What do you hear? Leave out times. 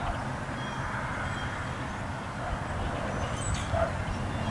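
Outdoor ambience with no train yet: a steady low rumble, most likely wind on the microphone, and faint, scattered bird chirps.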